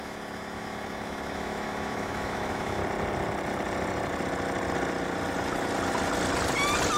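A VéloSoleX moped's small two-stroke engine running steadily, growing gradually louder as it approaches. Near the end comes a brief squeaky, wavering sound as the moped pulls up.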